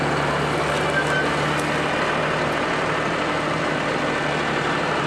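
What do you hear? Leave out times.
Compact tractor engine running steadily while it drags a box blade over dirt.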